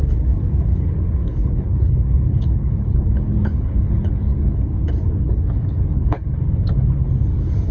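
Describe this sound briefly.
A boiled balut eggshell being tapped and cracked.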